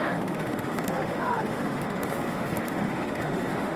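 Busy city street ambience: a steady wash of traffic and crowd noise with indistinct voices of passers-by.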